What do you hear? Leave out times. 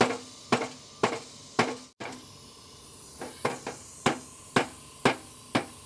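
Hammer blows on a radiator's soldered tank while the solder is heated to knock the tank loose from the core.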